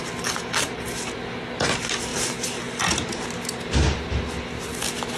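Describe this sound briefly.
Tearaway embroidery stabilizer being ripped off around machine-embroidered stitching.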